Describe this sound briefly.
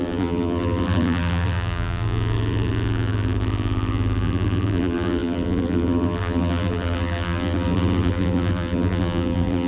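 Husqvarna FE 350 single-cylinder four-stroke enduro bike running on a dirt trail, heard close from the bike itself, its engine pitch rising and falling as the throttle is worked over rough ground.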